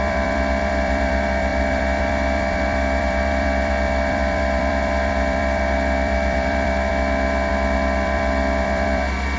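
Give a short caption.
Large face mill on a horizontal machining center cutting an aluminum forging under flood coolant: a steady whine of several tones from the cut over the hiss of coolant spray.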